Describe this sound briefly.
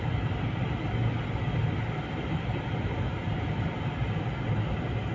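Steady rumble and hum of a car driving slowly, heard from inside the cabin: engine and tyre noise with no gear changes or revving.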